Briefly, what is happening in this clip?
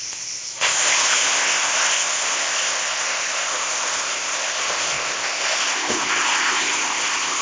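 Green chillies and onion sizzling in oil in a wok.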